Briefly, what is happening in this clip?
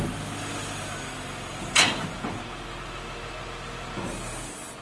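Scania R500 hook-lift truck working a waste-compactor container: the diesel engine revs up and settles back several times as the hook-lift runs.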